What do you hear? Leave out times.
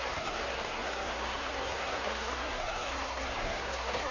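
Steady rush of water with small waves washing and splashing, with a few slightly louder splashes.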